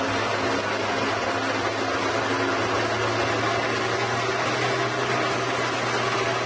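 Horizontal band sawmill running as it cuts through a large log: a steady machine hum with a constant low tone under an even, rushing noise.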